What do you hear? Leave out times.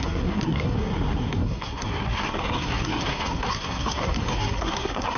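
Mountain bike riding fast down a dirt forest trail: a steady rumble of tyres over the ground with dense, irregular knocks and rattles from the bike over roots and bumps.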